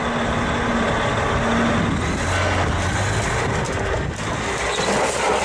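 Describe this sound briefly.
Large Caterpillar crawler bulldozer running.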